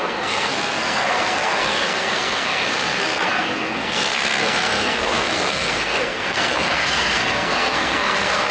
L'Aquila, Piazza Duomo - 2017-05-22 11-Piazza Duomo
L'Aquila AQ, Italy, May 2017